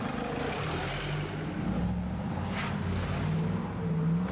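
Mercedes-Benz SLR McLaren's supercharged V8 running at low revs as the car pulls away, with its engine note rising briefly near the end.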